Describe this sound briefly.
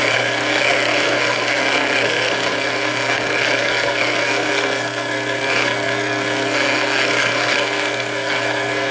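Sherline benchtop lathe turning maple at 2000 RPM, its motor running with a steady hum.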